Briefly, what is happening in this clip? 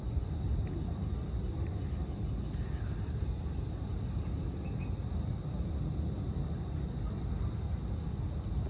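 Steady chorus of insects at dusk, a continuous high-pitched drone over a low, even rumble.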